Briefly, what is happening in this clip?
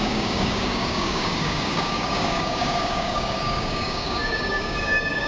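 Paris Métro train running through the station: a steady rumble and rush.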